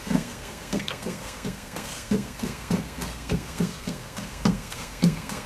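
Small juggling balls being set down on a cloth-covered tabletop in a steady rhythm, about three soft thuds a second, as they are moved over one another in a tabletop juggling pattern.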